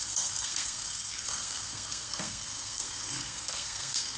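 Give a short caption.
Meat patties and small lamb skewers sizzling on an electric tabletop grill, a steady quiet hiss, with a few light clicks of metal tongs as the patties are turned.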